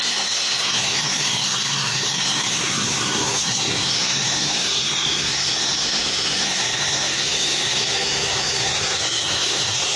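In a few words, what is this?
electric drill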